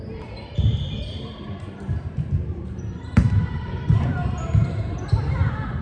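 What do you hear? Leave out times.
Indoor volleyball play on a hardwood gym court: repeated dull thuds of the ball and players' feet.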